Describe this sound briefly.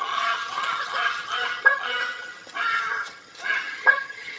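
Male greater birds-of-paradise calling at their display perch.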